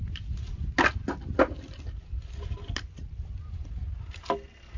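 Wood knocking on wood: four or five sharp knocks, a second or so apart, as split lengths of firewood are lifted and stood against a pile of poles, over a steady low rumble.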